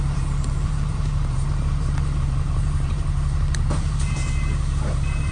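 Steady low rumble of a London double-decker bus's engine and running gear, heard from inside on the upper deck, with a couple of faint clicks about four seconds in.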